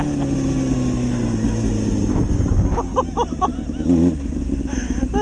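Honda CBR600 inline-four engine in a dirt bike chassis, its revs falling steadily as the throttle is rolled off, then rising and dipping in quick uneven surges near the end.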